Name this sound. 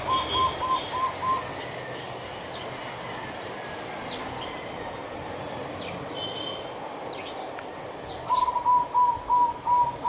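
dove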